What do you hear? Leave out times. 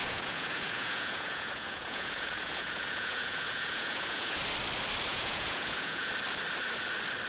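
Loud, steady rush of freefall wind buffeting a skydiver's helmet camera microphone, with a faint whistle in it.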